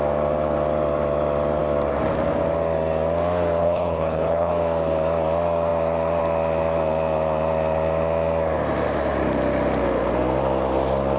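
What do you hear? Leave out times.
Small gasoline engine of a motorized ski-track propulsion unit running hard under load.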